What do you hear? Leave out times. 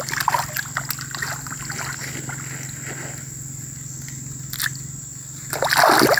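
Water splashing in a shallow stream as fish thrash at the surface: several separate bursts of splashing.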